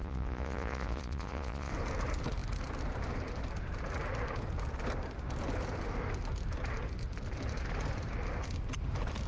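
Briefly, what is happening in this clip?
Mountain bike riding down a bike-park trail: wind rushing over the microphone, with the steady crunch and rattle of tyres and bike over dirt and rocks.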